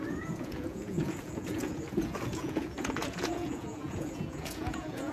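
Birds calling repeatedly in low, steady tones over faint voices, with a few sharp knocks near the middle.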